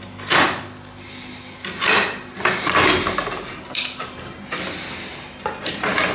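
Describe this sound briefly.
Irregular sharp wooden knocks and clicks as a batch of wooden organ keys, just glued with leather on their backs, is handled and parted on a wooden board.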